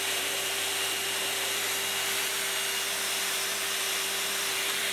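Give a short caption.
Graule angle and mitre saw running, its blade cutting through a softwood board, with a steady motor tone under the cutting noise.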